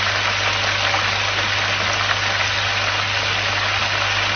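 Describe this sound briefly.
A whole chicken deep-frying in a pot of hot oil.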